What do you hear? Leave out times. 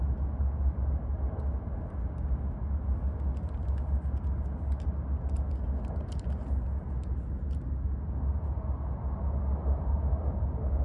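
Steady low rumble and rush of a Shinkansen train at speed, heard from inside the passenger cabin while it runs through the Seikan Tunnel.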